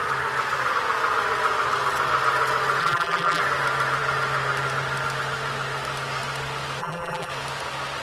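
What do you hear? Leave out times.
HO scale model trains running past on the layout, their wheels rolling along the track with a steady low hum.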